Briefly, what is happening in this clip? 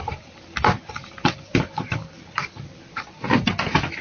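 Irregular clicks and taps of wiring work on a plastic switchboard: wire ends and the plastic socket and fittings handled while the socket's neutral input is connected.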